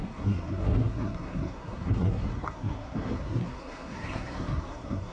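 Irregular low rumbling and buffeting of wind on the microphone aboard an anchored fishing boat, with a single faint click about two and a half seconds in.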